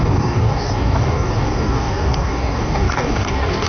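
Steady airliner cabin noise while taxiing after landing: the engines and cabin air running, with a few sharp clicks and rattles about three seconds in.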